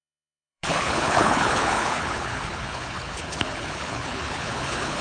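Silence for about a second, then sea waves washing around concrete breakwater blocks, a steady rushing surf with some wind on the phone's microphone. A single short tick comes about three and a half seconds in.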